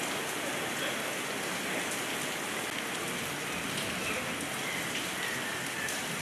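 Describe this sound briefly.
Heavy rain falling steadily.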